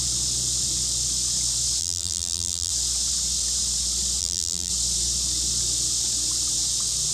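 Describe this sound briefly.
Steady, unbroken high-pitched chorus of crickets and other insects, with a low steady rumble underneath.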